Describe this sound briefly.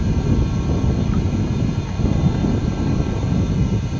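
Wind buffeting an outdoor camcorder microphone.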